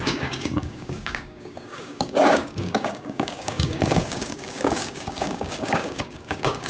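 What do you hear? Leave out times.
The silver foil wrapper of a trading-card pack and other card packaging crinkling and tearing as they are opened by hand. The crinkling comes in irregular bursts, with a couple of sharp rips.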